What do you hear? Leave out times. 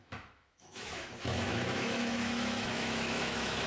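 A few knocks and bumps as a wall-mounted water heater is handled onto its bracket.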